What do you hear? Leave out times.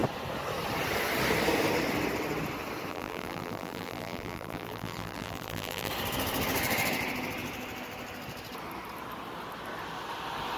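Highway traffic: vehicles, trucks among them, passing one after another, each swelling and fading in a wash of engine and tyre noise.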